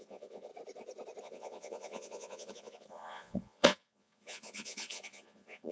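Pastel stick scratching across a toned drawing board in quick, dense strokes for about three seconds. A single sharp tap comes about three and a half seconds in, followed by another short run of strokes.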